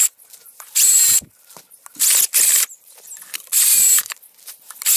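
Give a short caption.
Cordless drill spinning a homemade earth auger, a 125 mm diamond grinding wheel on a 12 mm steel bar, through soil in repeated short bursts.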